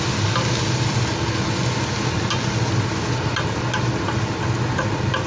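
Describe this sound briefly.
Onions sizzling in a stainless steel pot with sherry vinegar, maple syrup and coffee in with them, stirred with a wooden spoon. The spoon knocks and scrapes against the pot in irregular clicks over the steady sizzle.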